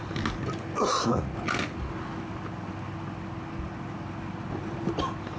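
A man coughs, a short rough burst about half a second in. Several short clicks and knocks come around it, and a faint one comes near the end.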